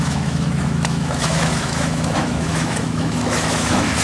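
Polar bear cub splashing and thrashing in a pool, with water sloshing and spraying in repeated short bursts over a steady low hum.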